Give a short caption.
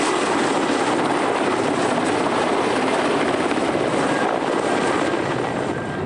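Mi-8 helicopter hovering low.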